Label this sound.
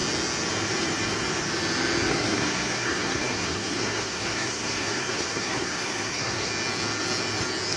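hair trimmer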